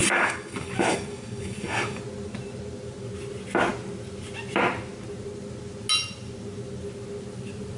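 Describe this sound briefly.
Chef's knife chopping zucchini and onion on a bamboo cutting board: irregular sharp knocks of the blade meeting the board.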